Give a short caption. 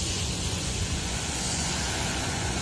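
Wind on the microphone and small waves washing on the shore: a steady rush with a low rumble.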